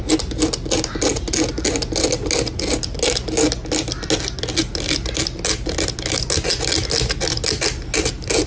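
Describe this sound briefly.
Hand sanding of a toy case's surface to prepare it for repainting: quick, repeated rubbing strokes.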